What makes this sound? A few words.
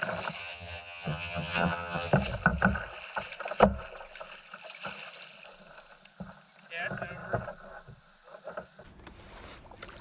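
fish splashing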